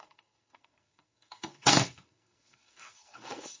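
A single sharp knock about two seconds in, preceded by a couple of faint clicks, then a soft rubbing, shuffling noise near the end: handling noise in a quiet workshop.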